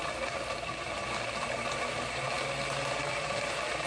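Countertop blender motor running at a steady high speed, blending a liquid vinaigrette of olive oil, vinegar and jam.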